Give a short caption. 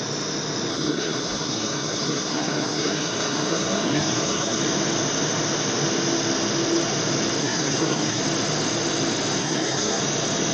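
THEO MA1 handheld fiber laser welder running a weld, as the torch is drawn along a steel plate: a steady hiss with a low, steady hum under it.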